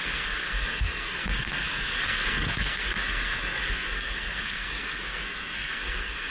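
Whitewater rapid rushing and churning around a kayak, with a few sharp knocks and splashes in the first half as the boat and paddle hit the waves.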